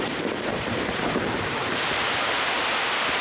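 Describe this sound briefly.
Starmine fireworks barrage: a dense, continuous run of shell reports and crackling that echoes off the surrounding hills.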